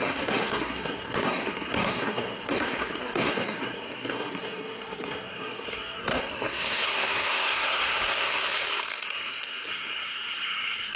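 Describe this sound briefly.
Starget Crazy Devil 28-shot fireworks cake firing: a rapid series of sharp launch reports and bursts.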